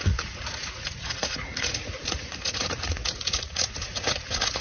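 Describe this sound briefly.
Instant-noodle seasoning sachets crinkling as they are torn open and squeezed out over the noodles, in many small irregular crackles.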